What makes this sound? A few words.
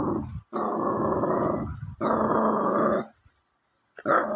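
dog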